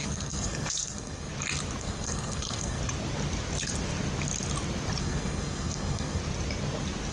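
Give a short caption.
Close-miked chewing of soft, sticky glutinous-rice kuih.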